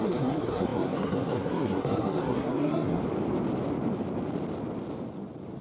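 Wind buffeting the camera microphone, a steady rushing that dies down near the end.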